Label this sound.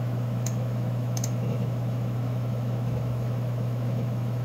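computer click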